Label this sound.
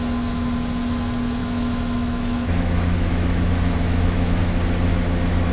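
machine hum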